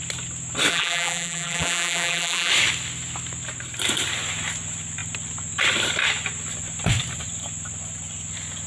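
Oil palm being harvested with a long-handled pole sickle: the blade scrapes and rustles through the palm fronds in several bursts, then a single heavy thud about six and a half seconds in as a cut fruit bunch hits the ground. A steady high insect buzz runs underneath.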